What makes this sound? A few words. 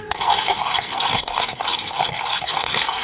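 spoon stirring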